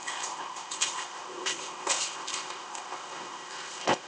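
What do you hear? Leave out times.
Small white pellets poured from a plastic cup into a stainless steel saucepan, ticking and pattering lightly on the metal.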